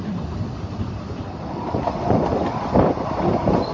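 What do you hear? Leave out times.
Narrow-gauge steam train heard from a carriage while under way: the wheels clatter over the rail joints in quick, irregular clicks and knocks over a steady rumble.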